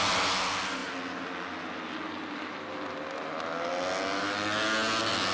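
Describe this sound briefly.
Moto3 racing motorcycles' 250 cc single-cylinder four-stroke engines running hard as bikes lap the circuit.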